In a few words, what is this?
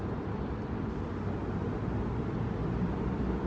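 traffic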